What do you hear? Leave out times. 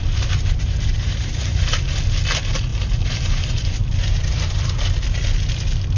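Plastic wrapping crinkling and crackling in irregular bursts as it is handled, over a steady low rumble.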